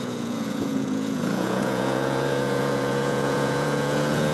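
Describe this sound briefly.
A 50cc pit bike's small engine under way.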